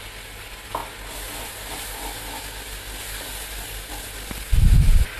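Thin spice masala of turmeric, chilli, garlic and ginger paste in water, sizzling and bubbling in a non-stick kadai and being stirred with a wooden spatula. A few loud, dull low thumps come near the end.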